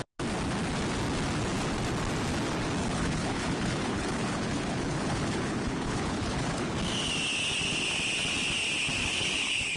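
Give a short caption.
Mascletà firecracker barrage.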